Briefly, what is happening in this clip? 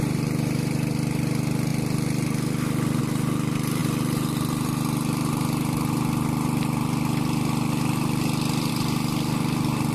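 A small engine running steadily at one constant speed, driving a water pump.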